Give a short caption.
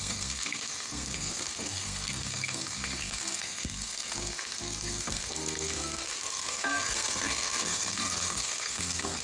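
Garlic, onion and ginger sizzling in hot oil in a pot as they are sautéed and stirred with a spatula.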